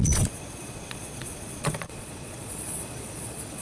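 A brief metallic clink from the safety tie's brass ring in the first half-second, ringing shortly, then a quiet outdoor background with a few faint clicks.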